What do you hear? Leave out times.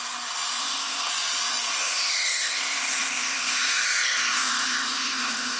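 Electric motors of a Huina remote-control excavator whining as it moves.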